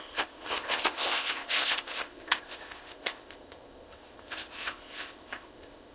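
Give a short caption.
Paper rustling and crinkling as it is handled, with scattered light clicks and taps.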